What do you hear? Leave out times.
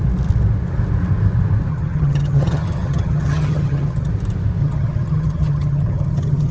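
Steady low rumble of a car being driven, engine and road noise heard inside the cabin.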